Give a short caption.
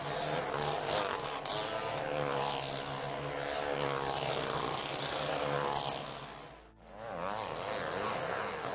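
Motorcycle and car engines revving as they circle a well-of-death (wall-of-death) ride, several engines overlapping with their pitch rising and falling in continual waves.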